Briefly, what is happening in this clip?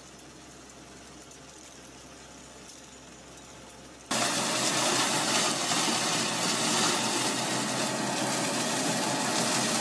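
The small engine of a red row weeder running steadily at a low level while its finger rotor churns the soil between crop rows.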